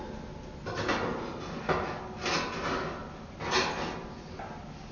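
Sheet-steel 1933–34 Ford truck grille shell being shifted and set against a plywood workbench: about five short scrapes and clanks of metal.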